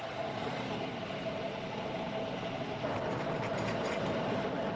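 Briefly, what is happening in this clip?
Metal lathe running with a heavy cast gear housing spinning in its chuck.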